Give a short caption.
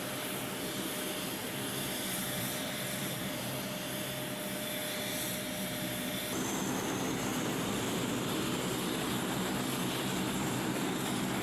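C-130-type four-engine turboprop aircraft with four-bladed propellers running on the ground: a steady engine whine over a droning hum.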